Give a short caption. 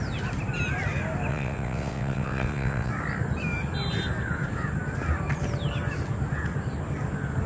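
Many birds calling over one another.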